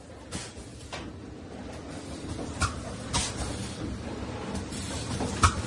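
Automatic bottle-blowing machine running: its pneumatic valves let out short, sharp hisses of compressed air, about seven times at uneven intervals, over a steady machine noise.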